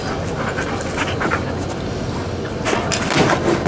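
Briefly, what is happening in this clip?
Siberian husky panting close to the microphone.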